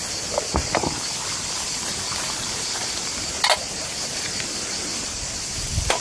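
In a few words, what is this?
skewers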